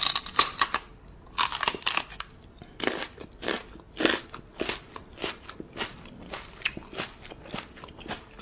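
A woman's kissing and lip-smacking sounds close to the microphone: a run of wet smacks and clicks in irregular clusters, a few a second.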